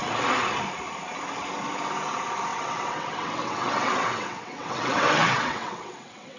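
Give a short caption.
1999 Montana minivan's 3.4-litre V6 running steadily, up and running again after a new fuel pump cured its no-start, with good fuel pressure.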